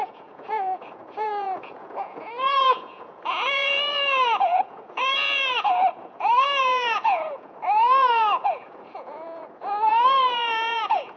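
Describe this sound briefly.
Newborn baby crying in repeated short wails, each rising and falling in pitch, with brief breaths between them.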